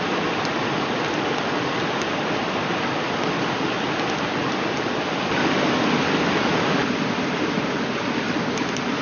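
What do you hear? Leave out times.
Wood campfire burning with a few sharp pops and crackles over a steady rushing hiss.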